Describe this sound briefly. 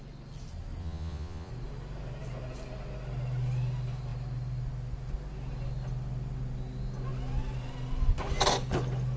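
Traxxas K5 Blazer RC crawler's electric motor and gears whining as it drives, the pitch rising and falling, over a steady low hum.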